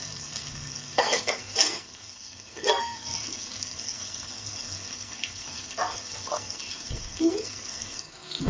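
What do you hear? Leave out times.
Breaded chicken pieces frying in hot oil, a steady sizzle.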